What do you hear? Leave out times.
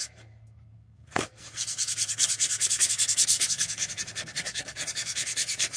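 A scraper blade rubbed over the sink top in quick back-and-forth strokes, cleaning old residue from around the empty faucet holes.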